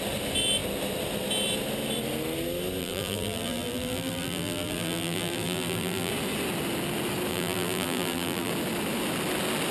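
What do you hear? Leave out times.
Inline-four engine of a 2004 Honda CBR1000RR Fireblade at full throttle.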